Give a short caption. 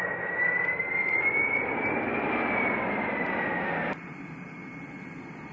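Boeing 747 air tanker's four jet engines on a low pass.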